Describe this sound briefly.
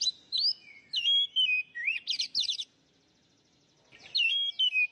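Oriental magpie-robin (kacer) singing.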